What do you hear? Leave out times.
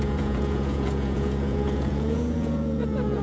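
Grasshopper zero-turn mower's engine running steadily under way, its pitch dipping and rising slightly a couple of times. The mower has been rebuilt after fire damage and is running again.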